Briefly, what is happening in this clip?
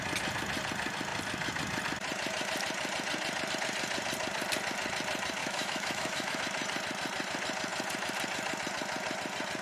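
Engine of a pond-draining water pump running steadily with a fast, even knocking rhythm.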